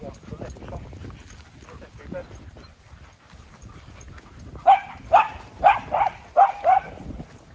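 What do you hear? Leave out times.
Dogs barking.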